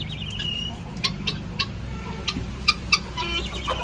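Backyard chickens and guinea fowl calling: many short, sharp clucks and chirps, with a brief rattling call at the start and another near the end.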